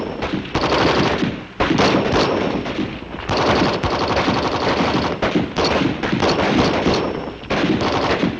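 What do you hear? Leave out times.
Dense gunfire from many rifles and automatic weapons, shots and bursts overlapping almost without a break, with a few short lulls.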